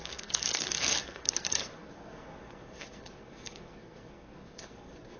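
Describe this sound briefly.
Crinkling and rustling as pre-made tamales are handled and laid in a disposable aluminium foil pan.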